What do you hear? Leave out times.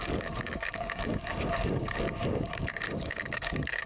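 36-inch Coker unicycle tyre rolling down a dirt and gravel trail, heard from a GoPro mounted on the unicycle: a loud, steady rushing noise full of rapid small bumps and rattles.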